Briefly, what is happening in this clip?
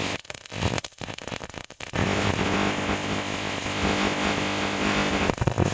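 High-voltage arc from a flyback transformer crackling and hissing across a small gap between two alligator-clip leads, with many sharp breaks.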